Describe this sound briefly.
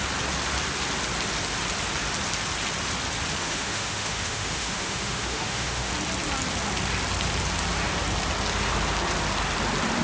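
Heavy rain pouring onto a street and pavement, a steady, dense hiss with no let-up.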